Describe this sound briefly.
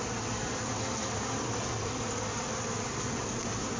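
Honeybee colony buzzing steadily over the open hive's frames.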